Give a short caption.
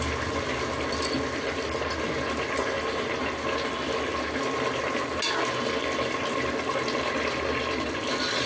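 Chicken masala gravy bubbling steadily at a boil in an aluminium pot, with a few light clicks scattered through.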